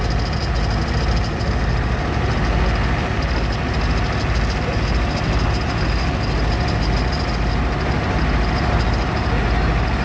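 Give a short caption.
Heavy-haulage truck diesel engines running steadily at idle.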